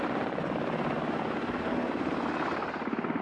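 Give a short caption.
Military helicopter in flight, its rotor and engines running steadily with slow swells in level.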